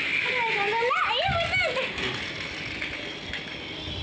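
A young child's high voice calling out, its pitch swooping up and down for about a second and a half, over a steady high hiss.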